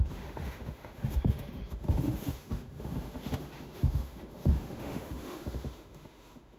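Large cardboard shipping box being handled and its flaps opened: rustling and scraping of cardboard with several dull thumps as the box is knocked and moved about, quieting near the end.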